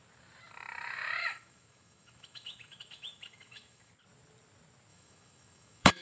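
Birds calling in the surrounding trees, with a quick run of high chirps midway, then a single sharp crack of an air rifle shot near the end.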